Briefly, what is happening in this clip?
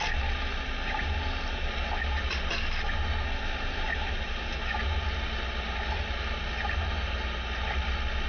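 Jarcrac Dual forwarder's diesel engine running steadily under hydraulic crane load as the Nisula/FTG P30 crane unloads pulpwood, with a few sharp knocks of logs and grapple.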